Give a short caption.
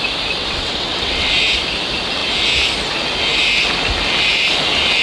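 A high-pitched animal call.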